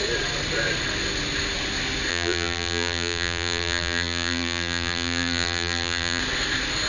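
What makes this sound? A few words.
ambient noise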